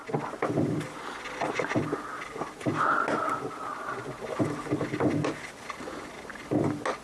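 Irregular clicks and knocks of a Citroën 2CV's air box being handled and pressed into place on the engine, with faint rubbing of gloved hands on the parts; the sharpest click comes about halfway through.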